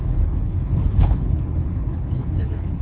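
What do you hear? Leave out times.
Car driving along a road, heard from inside the cabin: a steady low road and engine rumble.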